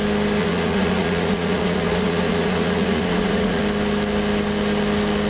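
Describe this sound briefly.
Light aircraft engine and propeller droning steadily in flight, an even hum with a hiss of passing air over it.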